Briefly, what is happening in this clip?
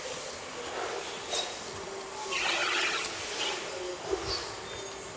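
Badminton doubles rally heard faintly: intermittent racket strikes on the shuttlecock and squeaks of shoes on the court over low hall noise.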